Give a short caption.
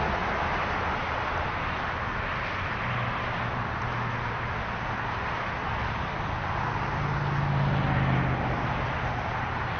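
Steady freeway traffic on Highway 15: a continuous rush of tyre and engine noise from cars and trucks streaming past. Single vehicles swell louder as they pass.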